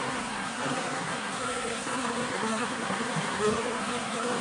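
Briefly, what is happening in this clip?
Honeybees buzzing steadily in numbers at the hive entrances, out on their first flight of the year after winter.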